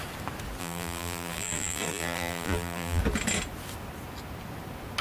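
Light clatter of small hard objects being handled: sharp clicks and rattles in two clusters, about one and a half seconds in and about three seconds in, with a brief one near the end.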